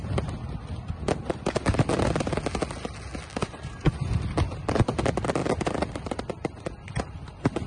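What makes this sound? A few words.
fireworks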